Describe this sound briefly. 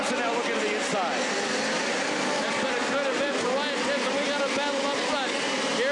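A field of USAC midget race cars at racing speed on a dirt oval, many engines running at high revs at once, their pitches wavering up and down as the cars throttle through the turns and pass by.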